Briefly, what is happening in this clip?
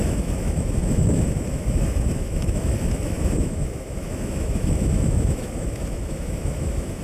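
Wind buffeting the microphone of a camera on a moving bicycle, over low tyre rumble on asphalt.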